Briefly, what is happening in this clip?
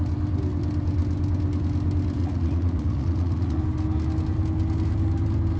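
Bristol K5G double-decker bus's five-cylinder Gardner diesel running under way, heard from inside the saloon as a steady low drone.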